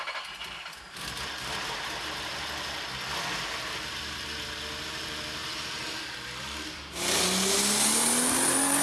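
Turbocharged 2.8-litre VR6 engine turning over briefly on the starter, then catching and running on its first start with a newly fitted standalone ECU and base tune. Near the end it turns suddenly louder, with the pitch slowly rising as it revs.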